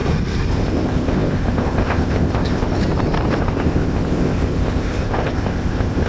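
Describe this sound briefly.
Steady wind rush on the microphone of a scooter ridden at highway speed, with the scooter's running and road noise underneath.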